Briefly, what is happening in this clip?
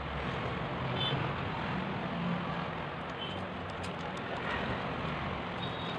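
Steady background street and room noise with scattered light clicks as small phone parts are handled and pressed into place.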